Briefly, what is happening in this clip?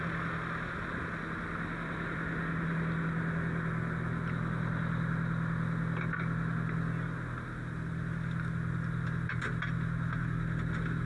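Diesel engine of a 1992 Saulsbury Simon/Duplex fire engine running, heard from inside its cab.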